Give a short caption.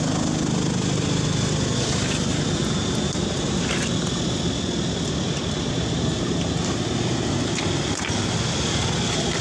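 Road traffic going by.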